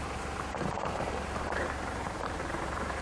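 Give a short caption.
Low, steady engine rumble of a Mitsubishi Pajero crawling down a rocky track, with loose stones crackling and clicking under its all-terrain tyres.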